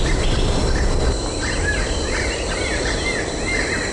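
Tropical forest ambience: a steady high insect drone with a bird giving a run of short, repeated arched chirps in the middle. The low background hiss drops about a second in.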